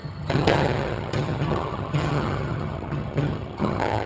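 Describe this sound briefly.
Squash ball knocks off racket, walls and floor at uneven intervals, with short squeaks of court shoes on the wooden floor.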